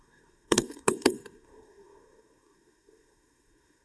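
Three shotgun shots in quick succession, about a second in, fired at geese flying overhead. Faint goose honks can be heard before and after the volley.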